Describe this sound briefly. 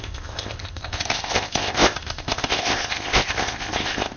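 Plastic wrappers of football trading-card fat packs crinkling and tearing as they are ripped open and handled, with sharp crackles, going on and off with a few short pauses.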